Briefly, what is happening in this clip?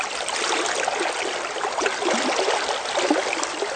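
River current running steadily, a continuous wash of moving water.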